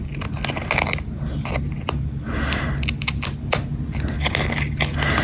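Scissors snipping along the edge of embossed aluminium metal tape stuck to card: a handful of short, sharp snips with a light crinkle of foil, and a louder clack near the end.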